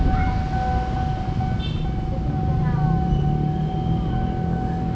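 Steady low engine rumble, swelling a little midway, with a constant thin high-pitched tone and a few short chirps above it.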